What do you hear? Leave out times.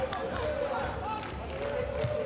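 Futsal ball being kicked and bouncing on an indoor court, with sharp strikes throughout. Players and coaches call out to each other, and the sound carries the echo of a large hall.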